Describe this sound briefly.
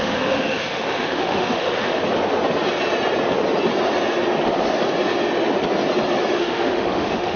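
Multi-chime diesel locomotive horn sounding three blasts.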